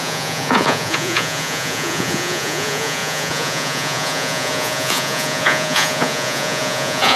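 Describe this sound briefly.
Band saw running and cutting pine boards, with long, steady stretches of the blade working through the wood.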